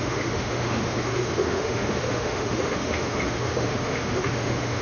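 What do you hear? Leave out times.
Aquarium water circulation running: a steady rush of water with a low hum underneath.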